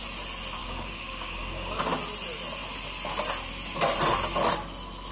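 Diesel engine of a JCB backhoe loader running steadily under load while it digs, with a clatter of rocks and soil about four seconds in as the bucket scrapes into the rubble pile.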